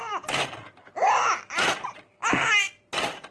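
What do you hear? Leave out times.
A baby laughing and squealing in short, high-pitched bursts with gaps between, with a few short sharp sounds between the laughs.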